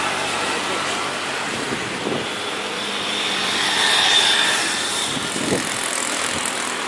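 Jet airliner engine noise: a steady noise with a high whine that swells to its loudest about halfway through, then fades.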